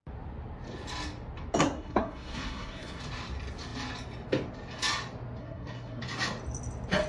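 Several sharp knocks and thuds over a low room hum: cats jumping and landing on wooden furniture. Near the end a cat starts a wavering cry.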